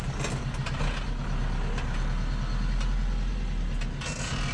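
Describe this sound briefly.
Zetor tractor's diesel engine running under load while pulling a plough, heard from inside the cab.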